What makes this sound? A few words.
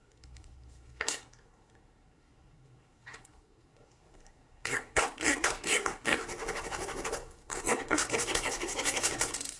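plastic scraping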